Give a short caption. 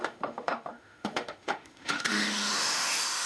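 Electric sliding compound miter saw running and crosscutting a pine board.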